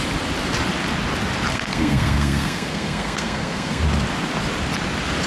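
Steady outdoor noise of wind and drizzle on a handheld camera's microphone, with a few faint clicks. A brief low hum comes about two seconds in.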